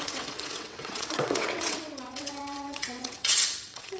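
Christmas wrapping paper rustling and crinkling as presents are wrapped by hand, with a loud rip about three seconds in. Over it a voice hums a tune of a few held notes.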